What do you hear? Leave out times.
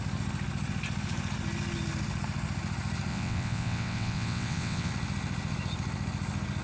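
A small engine running steadily, a low, even drone.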